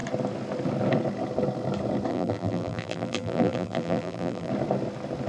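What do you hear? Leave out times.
Pile of burning sneakers crackling as it burns.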